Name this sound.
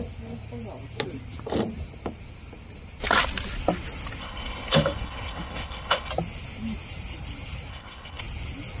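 insects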